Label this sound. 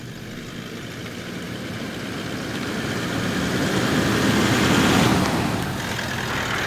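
vehicle engine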